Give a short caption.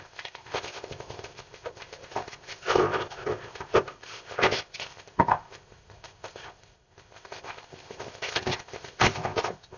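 A cordless drill-driver runs in three long bursts, driving wood screws through a timber joist into a plywood formwork panel. Scattered knocks and clatter of wood and metal being handled follow.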